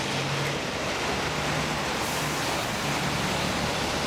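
Steady road traffic noise: tyres and engines of a car and a box truck passing close by on a city highway, with a low engine hum running through it.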